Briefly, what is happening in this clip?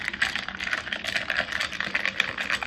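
Ice cubes rattling and clinking against a tall glass as an iced coffee is stirred fast with a paper straw.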